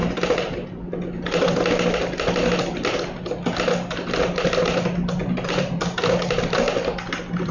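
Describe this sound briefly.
Typing on a computer keyboard.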